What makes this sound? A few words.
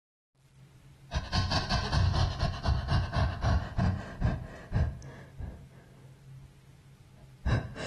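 breathing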